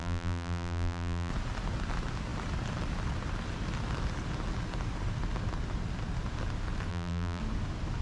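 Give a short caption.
Heavy rain pouring steadily, with a constant low rumble underneath.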